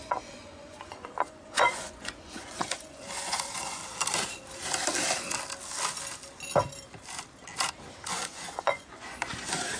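Hand-cranked cast-metal meat grinder and ground paddy rice being handled: irregular sharp clicks and knocks of metal and wood, a few loud, with stretches of gritty rustling from the husks in between, over a faint steady hum.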